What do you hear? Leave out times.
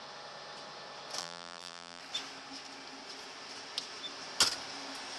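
Slovenian Railways passenger train rolling past on the adjacent track, its wheels clicking over rail joints and points in a series of sharp knocks.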